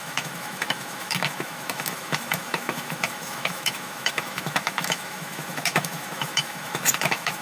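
Wooden spatula stirring crumbly flour as it roasts in butter in a stainless steel pot: faint, irregular scrapes and clicks of the spatula against the metal, the flour kept constantly moving so it does not burn.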